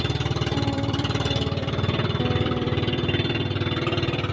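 Inboard engine of a motorized outrigger boat (bangka) running steadily at cruising speed, with a fast, even pulsing throb.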